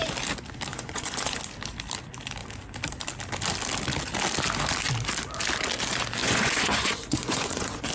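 Clear plastic packaging bags and a paper leaflet crinkling and rustling as hands move new cordless drills about. It is irregular, with louder crackles about halfway through and again about six and a half seconds in.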